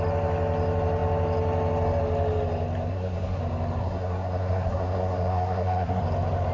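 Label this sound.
model locomotive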